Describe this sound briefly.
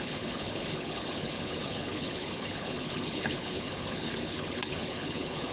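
Steady rushing background noise with no change in pitch. Over it come a few faint clicks of a spoon and fork against a bowl.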